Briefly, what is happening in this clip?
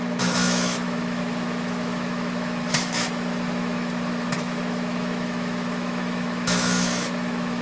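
Galanz microwave oven running with a steady low hum while a metal fork inside arcs.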